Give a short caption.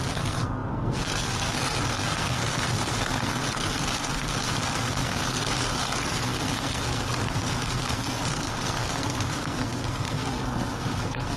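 Heavy rain falling on a car's windshield and roof over steady tyre and road noise, heard from inside the cabin.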